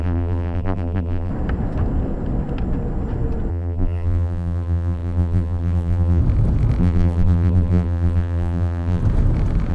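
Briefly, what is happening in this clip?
Vehicle driving on the road heard from inside the cab: a steady rumble of engine and tyres.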